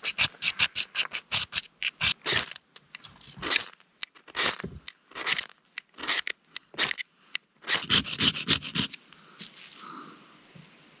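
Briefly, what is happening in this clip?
Dry fire-starting tinder being crunched and snapped by hand.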